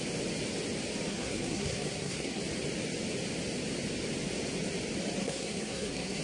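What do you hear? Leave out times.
Water rushing steadily through a weir's sluice gate, a constant even rush with no rhythm.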